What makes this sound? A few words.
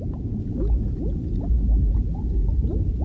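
water bubbling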